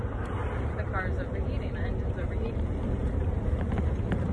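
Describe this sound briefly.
A motorhome's engine and road noise drone steadily inside the cab while it is driven slowly, with a woman talking over it.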